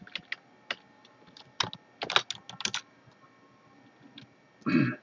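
Computer keyboard typing: a run of quick key clicks through the first three seconds, thinning out after that. A short vocal sound about five seconds in.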